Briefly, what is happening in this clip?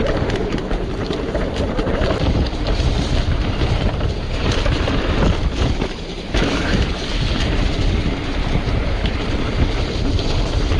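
Wind buffeting the microphone and the rumble of mountain bike tyres rolling over a rough trail at speed, with scattered knocks and rattles from the bike.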